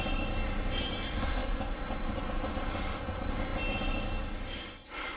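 Auto rickshaw's engine and road rumble heard from inside the passenger cab: a steady low drone that fades away near the end.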